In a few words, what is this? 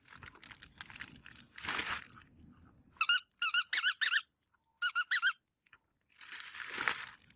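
squeaky ball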